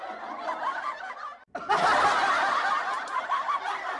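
Human laughter, snickering and chuckling. It breaks off briefly to near silence a little under two seconds in, then comes back louder.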